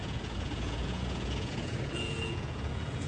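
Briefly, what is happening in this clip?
Road traffic in a slow jam: vehicle engines running.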